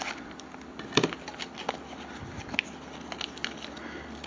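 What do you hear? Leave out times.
A small plastic packaging bag being snipped open with scissors and handled: scattered light clicks and crinkles.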